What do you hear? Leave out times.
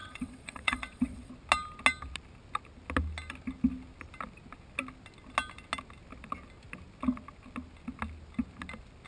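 Raindrops striking a GoPro's housing.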